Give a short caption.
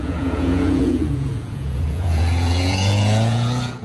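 A sports car accelerating hard past on the street.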